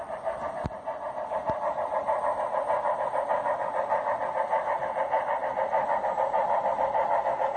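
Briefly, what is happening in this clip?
Sound decoder of an HO scale CP 2816 H1b Hudson model steam locomotive running steadily, giving a rapid steam chuff. The sound is thin.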